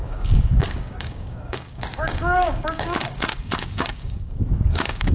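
Airsoft guns firing single shots: about eight sharp cracks at irregular intervals, several in quick succession a little after two and a half seconds in. A brief voice calls out in the middle.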